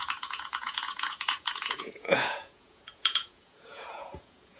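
A person gulping down a drink from a glass: a fast run of small wet clicks from the mouth and throat while swallowing, then a short breath out about two seconds in and quieter breathing.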